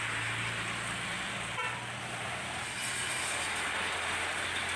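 Heavy truck diesel engine running steadily amid road traffic noise, with one short horn toot about two seconds in.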